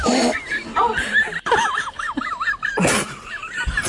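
People laughing, high-pitched and wavering, with a few louder laughing bursts.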